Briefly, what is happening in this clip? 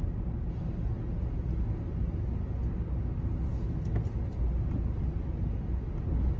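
Car driving on a wet road, heard from inside the cabin: a steady low rumble of engine and tyre noise.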